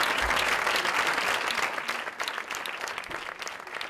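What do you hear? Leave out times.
Audience applauding.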